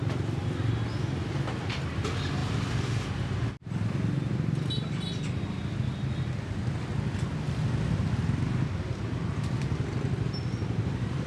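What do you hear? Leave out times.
Busy street traffic with motorbikes: a steady low rumble of engines and tyres, with a few short high chirps scattered through it.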